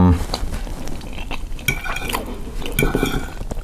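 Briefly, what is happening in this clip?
A metal fork clinks and scrapes on a square ceramic plate as food is scooped up, in scattered short clicks.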